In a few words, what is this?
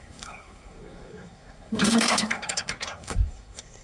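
cow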